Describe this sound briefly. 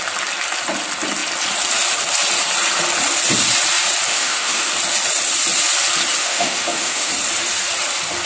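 Chopped onion, tomato and green chilli sizzling in hot ghee in a steel pan while being stirred with a wooden spoon.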